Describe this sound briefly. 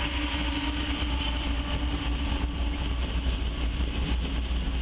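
BNSF diesel locomotives hauling a double-stack intermodal train pass close by with a steady rumble of engines and wheels on rail.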